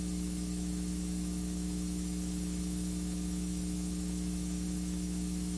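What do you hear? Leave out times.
Steady electrical hum with a faint hiss, unchanging throughout, with no other sound over it.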